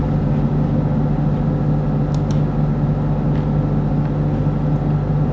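Steady low electrical hum and hiss of the recording setup, with a few faint computer-mouse clicks about two and a half and three and a half seconds in.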